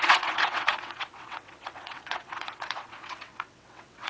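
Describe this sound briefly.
Clear plastic cookie container with a blue lid being shaken by a baby, the cookies inside rattling against the plastic in loud bursts with short pauses between.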